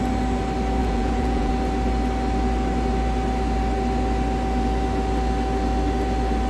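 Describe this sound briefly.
Hurco TMM 8 CNC lathe running with a steady hum, a low drone and a constant high whine, with a few faint ticks.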